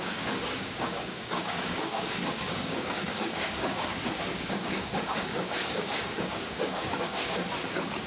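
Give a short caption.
Exhaust beats of the two-cylinder BR Standard Class 7 'Britannia' Pacific 70013 'Oliver Cromwell', working hard to get a nine-coach train away from a station. The sound is heard through an open coach window, with steam hiss and wheels clattering on the track.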